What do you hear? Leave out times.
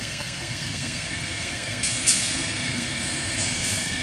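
Intercity passenger train rolling past on the rails, its rumble growing steadily louder as the electric locomotive pushing at the rear draws near.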